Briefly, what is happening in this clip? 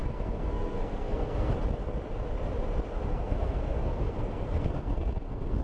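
Triumph Tiger Explorer 1200's three-cylinder engine running under way, over steady wind and road noise. The engine pitch climbs slowly in long stretches, dropping back and climbing again a few times.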